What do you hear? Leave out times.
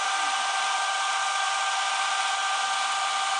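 VCR deck of a Philips DVD755VR DVD/VCR combo fast-winding a VHS cassette: a steady motor whine with several fixed pitches over a hiss.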